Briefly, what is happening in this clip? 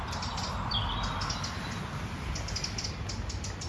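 Crow cawing.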